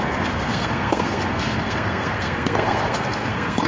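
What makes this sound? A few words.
tennis ball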